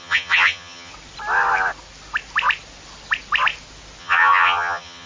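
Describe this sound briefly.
Common quail calling over and over in quick clusters of short, sharp notes with brief gaps between them.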